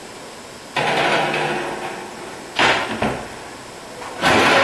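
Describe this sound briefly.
Kitchen handling sounds as a glass baking dish of brownies is lifted out of an electric oven with towels.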